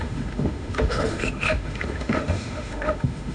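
A metal spoon scraping and clicking against a split (canoe-cut) roasted beef marrow bone as marrow is scooped out: a string of small, irregular clicks and scrapes.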